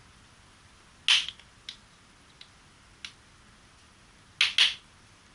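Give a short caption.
Stiff folded paper origami pieces being worked by hand.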